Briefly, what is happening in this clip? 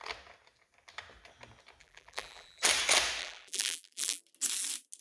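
Cordless impact driver running the case bolts into a transfer case in several bursts.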